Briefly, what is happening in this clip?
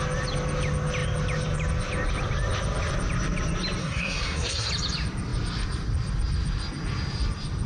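Electric ducted fan of an E-flite F-16 Thunderbird 70 mm RC jet, whining as the model flies around the field.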